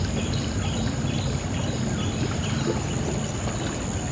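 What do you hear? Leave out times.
River water flowing along the bank, heard as a low, steady rush.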